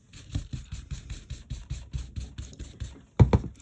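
Stencil brush with soft domed bristles being rubbed quickly over a stencil and cardstock to blend in ink: a rhythmic scratchy brushing at about five or six strokes a second. A louder thump comes near the end.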